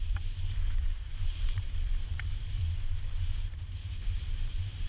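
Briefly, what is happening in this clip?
Wind buffeting the microphone of a helmet camera on a fast mountain-bike descent, a steady rumble over the noise of the tyres on a dirt trail.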